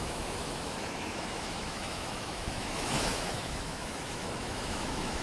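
Sea surf washing onto a sandy beach: a steady rush of small breaking waves, with one wave breaking louder about two and a half seconds in.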